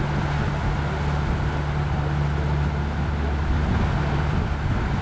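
Motor of a small tour boat running at a steady speed: a constant low hum with a rushing noise over it.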